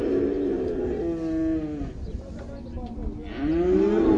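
Zebu cows mooing: a long low moo is already sounding at the start and fades about two seconds in, and another moo begins about three and a half seconds in.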